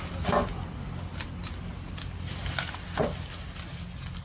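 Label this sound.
wood knocking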